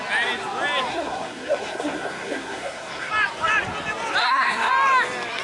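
People shouting and calling out indistinctly, with two long, high yells near the end.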